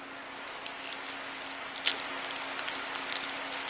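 Thin clear plastic wrapping crinkling and crackling as it is peeled by hand off a small PVC statue part. Scattered light crackles grow busier about two seconds in, over a faint steady hum.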